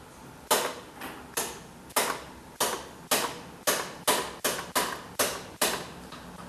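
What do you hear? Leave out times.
DGT 2000 chess clock's plastic rocker lever being pressed from side to side, about fourteen sharp clicks that come faster after the first few. Each press switches the running side, adding the per-move time increment.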